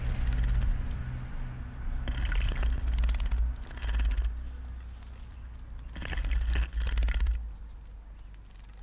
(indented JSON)
{
  "title": "Forest Garden, UK - bird bath",
  "date": "2022-09-22 16:43:00",
  "latitude": "52.29",
  "longitude": "1.16",
  "altitude": "55",
  "timezone": "Europe/London"
}